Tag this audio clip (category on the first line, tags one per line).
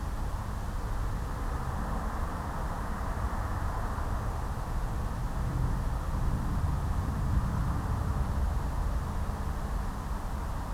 Soundscapes > Nature
alice-holt-forest
natural-soundscape
phenological-recording
field-recording
nature
soundscape
meadow
raspberry-pi